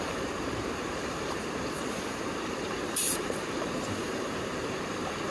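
Steady rush of a fast-flowing shallow river, with one brief high swish a little past halfway.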